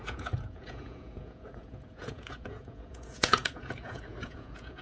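Cardboard razor box being pried and torn open by gloved hands: faint scattered crackles and scrapes, with a brief burst of sharper crackling about three and a half seconds in.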